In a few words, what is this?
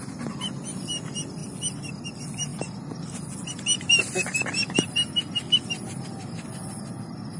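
pet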